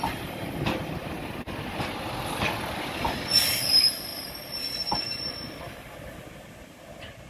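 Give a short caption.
Class 143 Pacer diesel multiple unit running past at low speed.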